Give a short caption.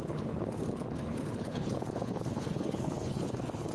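Motor vehicle engine running with a steady hum, amid wind and road noise while moving along a highway.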